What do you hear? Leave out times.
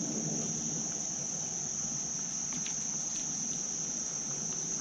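Insects calling in one steady, high-pitched drone.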